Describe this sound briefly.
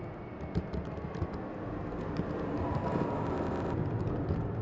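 Typing on a computer keyboard: irregular runs of keystrokes with short pauses between words.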